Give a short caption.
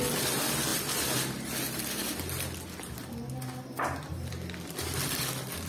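Tissue paper rustling and crinkling in irregular bursts as it is handled and taped down.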